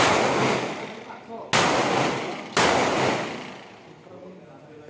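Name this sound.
gunshot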